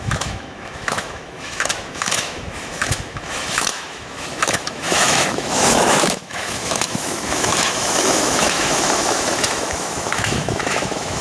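Slalom skier's skis carving and scraping on hard snow, with a run of sharp clacks as slalom gate poles are knocked aside, about one or two a second. About five and a half seconds in comes a loud rush of skis scraping past, then a steady hiss of snow.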